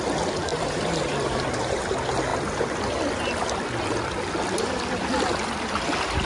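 Shallow, fast river water rushing and babbling over stones close to the microphone, a steady even rush.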